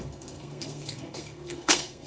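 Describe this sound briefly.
Household handling noises.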